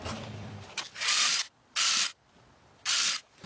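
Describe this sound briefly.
Cordless drill driving screws.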